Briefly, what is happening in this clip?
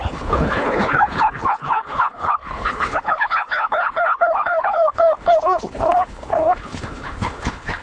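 Wild turkey toms gobbling, several gobbles overlapping.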